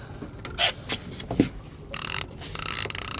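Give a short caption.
A boat fishing rod and multiplier reel being handled.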